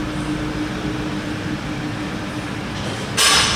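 Steady low room hum from ventilation, broken about three seconds in by one short, sharp rush of noise that fades within half a second.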